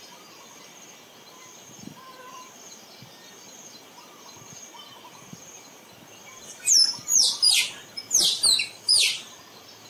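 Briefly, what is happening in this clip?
Tree squirrel calling.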